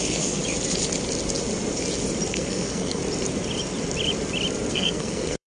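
Steady low outdoor background noise with four short, faint, high chirps about four seconds in; the sound drops out briefly near the end.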